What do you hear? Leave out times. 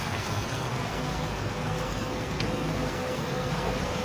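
Floodwater rushing and rain falling, a steady noisy wash.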